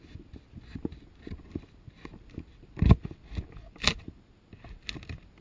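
Irregular underwater clicks and knocks as gloved hands handle a spear shaft and submerged branches around a speared fish. The two loudest knocks come about two and a half and about three and a half seconds in.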